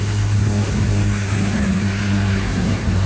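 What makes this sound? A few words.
car engine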